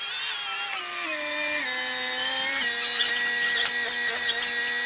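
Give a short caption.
Forklift engine and hydraulics running with a steady high whine as it sets down a pallet.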